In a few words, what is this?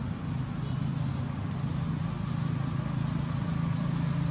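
insect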